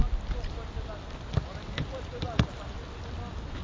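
Footballs being struck on a grass training pitch: a few sharp, short thuds, the loudest near the end, over faint distant voices. Wind rumbles on the microphone at the start.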